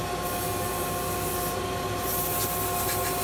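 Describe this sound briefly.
Mini lathe motor running steadily with a constant whine, while sandpaper held against the spinning spalted maple bangle hisses in intermittent strokes.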